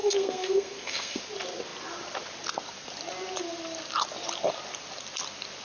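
A person chewing a piece of pempek fish cake, with scattered small mouth and spoon clicks, and two short closed-mouth "mmm" hums of enjoyment, one near the start and one just past the middle.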